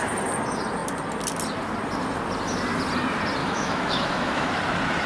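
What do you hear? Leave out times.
Street traffic noise: a steady wash of road and vehicle sound.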